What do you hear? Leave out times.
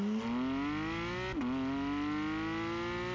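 Porsche 991 GT3's naturally aspirated flat-six, breathing through an Armytrix valvetronic exhaust, accelerating hard through the gears.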